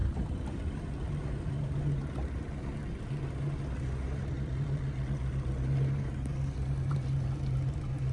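Speedboat engine running steadily under way, a low even hum with a hiss of wind and water over it.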